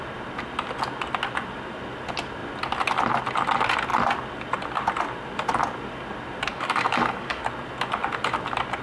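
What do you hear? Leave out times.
Typing on a computer keyboard: bursts of quick keystrokes.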